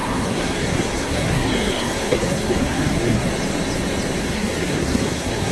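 Steady rumble of a passenger train running on the track as it moves away, with faint regular clicking over the top.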